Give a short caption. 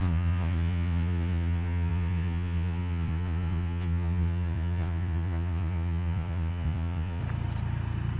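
Tractor engine running steadily with a low hum, slowly growing fainter.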